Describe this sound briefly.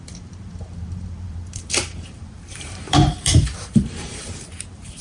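Metal palette knife swiping through wet acrylic paint on a canvas.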